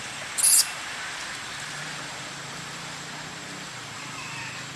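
Steady outdoor background noise with a low hum. A brief, sharp hiss comes about a second in and is the loudest sound, and a few faint high chirps come near the end.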